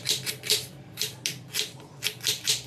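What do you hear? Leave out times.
Kitchen knife chopping an onion on a wooden cutting board.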